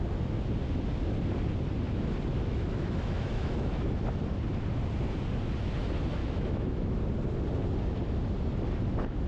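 Wind rumbling on the microphone over the steady wash of rough surf breaking and churning around the pier's legs.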